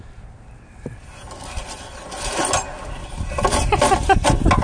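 Handling noise from a disassembled small engine being worked by hand: light clicks and rustling, quiet at first and growing louder over the last few seconds.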